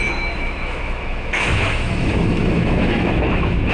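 Kintetsu 8600 series electric train running, a steady low rumble with a thin high tone over it. About one and a half seconds in, a louder rush of wheel-and-track noise sets in and swells again near the end.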